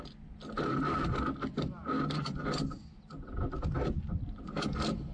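Via ferrata carabiners scraping along the steel safety cable in irregular bursts, with a few sharp metal clicks.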